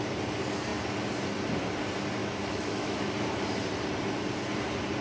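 Keropok lekor rolling machine running steadily, its motor and stainless steel rollers turning with a constant mechanical hum.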